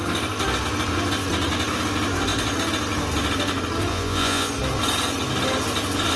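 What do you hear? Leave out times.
Mini pocket bike's small engine running steadily.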